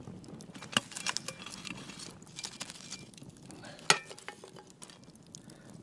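Burning coals shovelled onto the cast-iron lid of a Dutch oven: a metal shovel clinks and scrapes on the iron among scattered small knocks. The two loudest knocks come about one second and about four seconds in, the second ringing briefly.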